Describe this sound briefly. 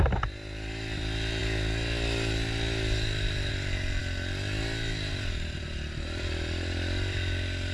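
Dirt bike engine running under way, its revs rising and falling again and again as the throttle is worked.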